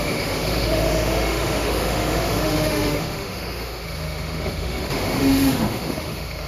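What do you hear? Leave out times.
Backhoe loader's diesel engine working under load as the front bucket pushes soil and stones.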